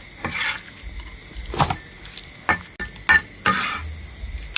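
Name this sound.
cleaver chopping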